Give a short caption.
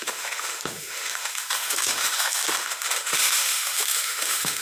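Irregular rustling and crackling close to a handheld phone's microphone as the person holding it walks up a hillside path.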